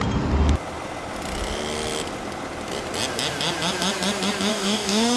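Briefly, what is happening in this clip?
A heavy engine runs steadily with a deep drone.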